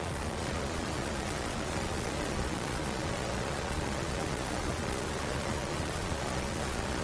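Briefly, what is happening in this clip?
Steady rush of wind and aircraft engine noise in the cabin of a transport aircraft in flight, its paratroop door open, with a faint steady hum.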